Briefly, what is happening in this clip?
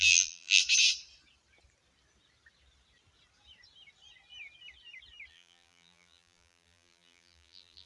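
Black francolin calling.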